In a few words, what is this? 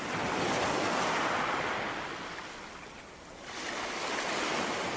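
ocean waves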